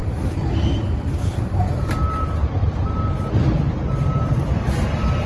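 A vehicle's reversing alarm starts about two seconds in, beeping once a second on a single high tone, over a low engine rumble. A thump comes right at the start.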